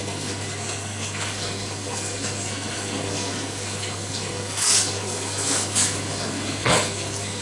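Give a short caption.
A man sipping and tasting beer: about half a dozen short wet mouth sounds of sips, swallows and lip smacks, and the glass set down on the table, over a steady low hum.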